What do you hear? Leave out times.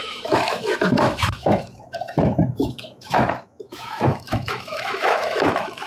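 Cardboard box and plastic packaging rustling and crinkling as contents are dug out by hand, with irregular sharp crackles and small knocks.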